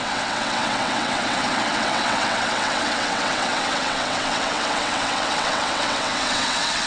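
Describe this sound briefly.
Four-wheel-drive vehicle's engine running steadily at low speed as it crawls over sandy off-road ground.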